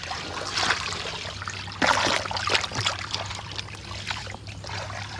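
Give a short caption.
Shallow muddy water splashing and trickling in uneven bursts as hands and a plastic basket scoop through mud full of small fish, with scattered sharp wet clicks.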